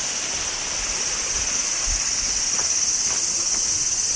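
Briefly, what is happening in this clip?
A summer cicada chorus.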